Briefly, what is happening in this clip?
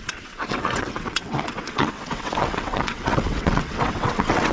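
Mountain bike descending a rough dirt and rock trail: steady rumble of knobby tyres on dirt, with frequent knocks and clatter as the bike rattles over roots and rocks.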